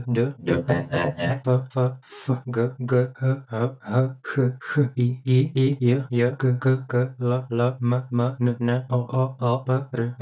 Speech > Solo speech
Me speaking the letters of the alphabet plus various other phonemes, mildly processed, mono only.